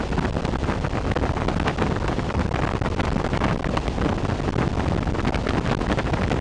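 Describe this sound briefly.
Subsonic wind tunnel running steadily with a free stream of about 40 mph: a loud, even noise of the fan and airflow, with no breaks.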